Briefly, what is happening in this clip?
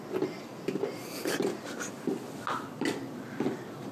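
A toddler's footsteps in adult-sized women's shoes on concrete: irregular taps and scuffs.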